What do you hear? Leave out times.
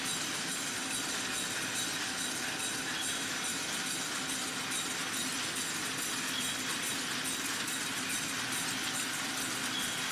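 Canning production line running: a steady machine hum with a constant light clicking and rattling of metal cans moving along the conveyor.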